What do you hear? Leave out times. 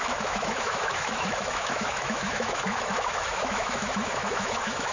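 Shallow stream water rushing and gurgling steadily around the paddle wheel of a small floating micro-hydro turbine.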